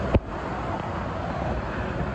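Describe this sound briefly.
Busy multi-lane expressway traffic passing below: a continuous wash of tyre and engine noise from cars and trucks.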